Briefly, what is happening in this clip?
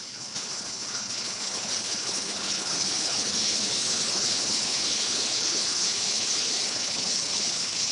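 Diesel-hauled passenger train passing close by.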